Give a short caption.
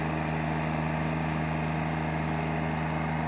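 Engine of a remote-controlled tracked mower running at an even pitch while the mower cuts through tall grass.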